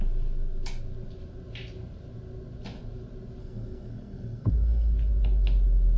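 Deep low rumbling drone, as in a film's tense underscore. It fades about a second in and returns with a sudden deep hit about four seconds in, with faint scattered clicks and rustles between.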